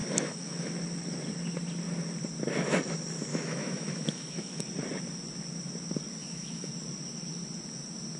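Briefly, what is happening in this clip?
Steady high-pitched insect drone over a quiet outdoor background. A few brief knocks and rustles come from handling the fishing rod close to the microphone.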